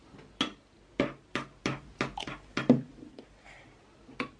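Metal spoon knocking against a ceramic bowl while stirring slime, a string of irregular short taps about two a second.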